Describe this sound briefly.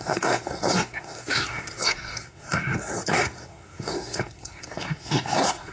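An old cat noisily eating wet canned food from a stainless steel bowl: irregular wet smacking and chewing, with now and then a louder smack.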